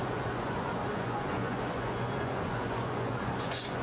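A steady low hum over an even background noise, with a brief hiss near the end.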